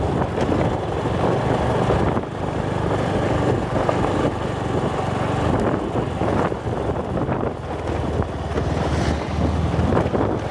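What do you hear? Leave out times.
Motorcycle engine running steadily while riding, with wind rushing on the microphone.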